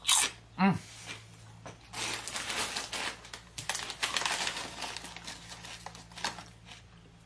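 Crunchy high-protein crisps being chewed with the mouth open enough to hear, a crackly crunching that runs for several seconds, after a short 'mm' about half a second in.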